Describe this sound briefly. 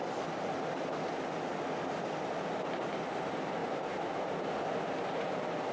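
Diesel train heard from inside the car as it runs along the line.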